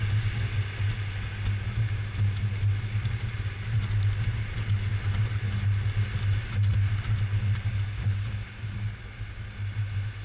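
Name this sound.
scooter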